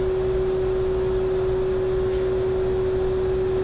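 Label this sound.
motor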